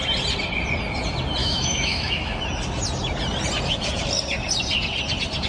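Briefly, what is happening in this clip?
Birds chirping and calling almost without pause, over a steady background noise.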